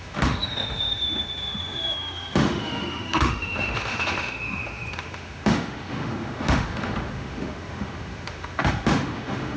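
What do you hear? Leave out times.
Aerial fireworks shells bursting.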